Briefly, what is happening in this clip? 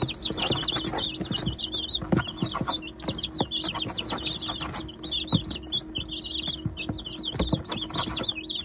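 A brood of 19-day-old chicks peeping continuously as they feed, with frequent light taps of beaks pecking at grain and the feeder, over a steady low hum.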